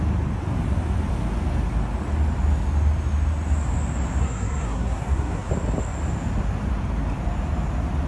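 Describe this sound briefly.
Dense multi-lane expressway traffic, heavy trucks, a bus and cars passing in a steady roar with a low engine rumble, tyres hissing on wet asphalt.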